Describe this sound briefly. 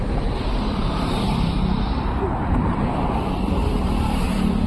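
Expressway traffic going by close at hand.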